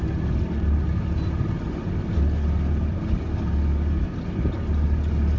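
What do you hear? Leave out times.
Small aluminium motorboat under way: a steady low engine and hull rumble, with wind buffeting the microphone in gusts.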